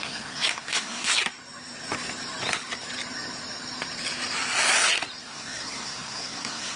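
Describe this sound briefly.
Metal multi-tool being handled: a Victorinox Swisstool Spirit's tools and pliers opened and closed, giving sharp metal clicks and short scraping slides at irregular intervals, about fifteen in all. A faint steady hum lies underneath.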